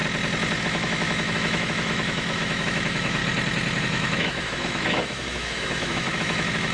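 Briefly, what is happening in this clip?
Piaggio Zip 2000 scooter's rebuilt engine running steadily at a fast idle.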